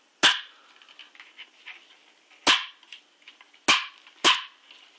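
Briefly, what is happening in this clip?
Plastic snap-fit clips on the cover panel of a Seagate GoFlex Desk drive enclosure popping free one after another as the panel is pried up from below: about a dozen sharp snaps at irregular intervals.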